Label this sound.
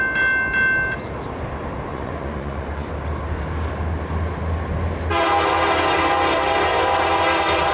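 train horn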